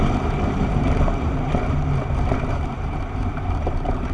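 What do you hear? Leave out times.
Motorcycle engine holding a steady cruising note, with wind noise on the microphone.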